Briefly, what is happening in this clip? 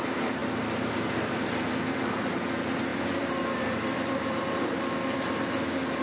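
Hitachi 470 demolition excavator running steadily, its engine and hydraulics giving a continuous drone with a steady whining tone over it.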